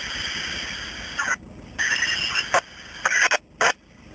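Scratchy FM static from a Uniden 3500XLT scanner tuned to the ISS VHF channel-1 downlink, a weak, broken signal between transmissions. The hiss comes and goes, dropping out briefly at about one and a half seconds and again near the end.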